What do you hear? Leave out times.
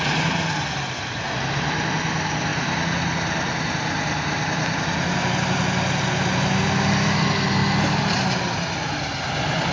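Diesel engine of a garbage-laden dump truck revving up and falling back again and again as it strains to pull out of soft ground. The truck is stuck in the dump's soft soil and garbage.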